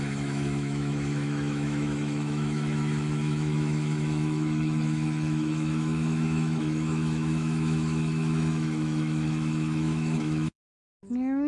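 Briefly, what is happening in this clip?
A boat engine held at high revs while towing a parasail from the beach.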